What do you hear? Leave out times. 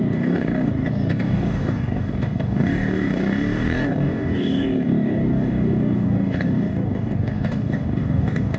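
Yamaha RXZ 5-speed's two-stroke single-cylinder engine heard close at the silencer while riding, its exhaust note rising and falling again and again as the throttle opens and closes.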